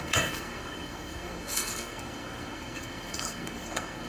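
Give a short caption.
Irregular light clinks and taps on a stainless steel mixing bowl as cornbread is crumbled by hand in it.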